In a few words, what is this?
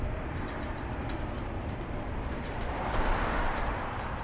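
jet airliner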